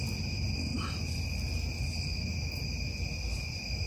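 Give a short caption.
Crickets trilling steadily in a continuous, unbroken chorus over a low, steady rumble.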